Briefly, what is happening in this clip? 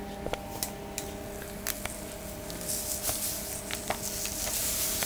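Caster sugar poured from its bag into a clear bowl on a kitchen scale: a faint hiss of falling granules with soft rustling and a few small clicks.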